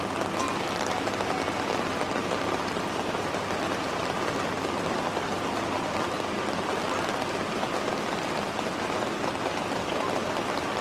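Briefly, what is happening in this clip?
Heavy rain falling, with many small drop ticks close by, over the steady rush of Turner Falls running in flood.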